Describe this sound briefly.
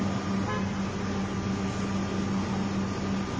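Steady noise of idling and passing vehicles, with a constant low hum underneath and faint voices now and then.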